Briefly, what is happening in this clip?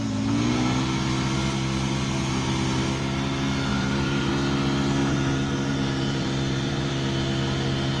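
Jawa motorcycle's single-cylinder engine held at high revs during a rear-wheel burnout.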